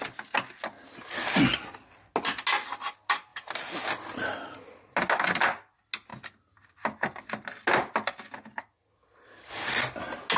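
Hand tools clicking and clinking: a socket ratchet working and metal sockets being handled, in irregular bursts of clicks with short pauses.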